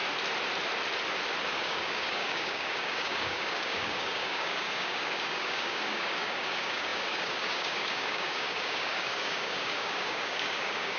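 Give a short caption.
Heavy rain pouring steadily onto plants and paving, a dense, even hiss.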